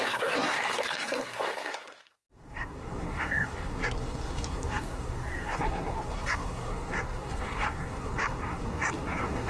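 Loud, surging water noise that cuts off abruptly about two seconds in. After a short silence, a steady low outdoor rumble carries soft, short, high peeping calls and a few clicks from mute swan cygnets.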